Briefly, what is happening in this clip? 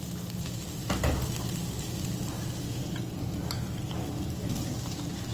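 Oil sizzling steadily in a kadhai where onion and ginger-garlic paste are frying, as mashed boiled potatoes are scraped into it off a plate with a metal spatula.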